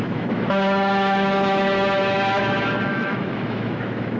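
Ship's whistle sounding one long, steady blast that starts a little under a second in and fades out about two and a half seconds later, over a steady rushing background of engine and sea noise.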